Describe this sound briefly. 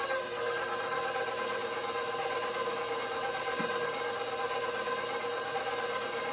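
Electric stand mixer switching on and running at a steady speed, its wire whisk beating egg and sugar in a stainless steel bowl; a steady motor whine.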